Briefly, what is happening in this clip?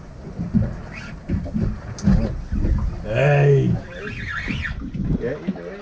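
Wind and water noise aboard a small fishing boat drifting at sea.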